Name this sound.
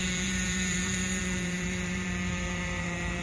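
RC boat engine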